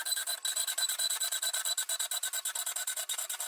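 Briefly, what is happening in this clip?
Hand hacksaw cutting eighth-inch A2 tool steel plate clamped in a bench vise, with steady back-and-forth strokes.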